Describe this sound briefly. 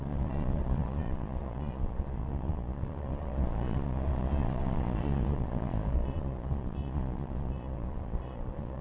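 Airflow buffeting the microphone of a paraglider pilot's camera in flight.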